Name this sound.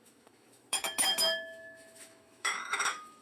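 whisk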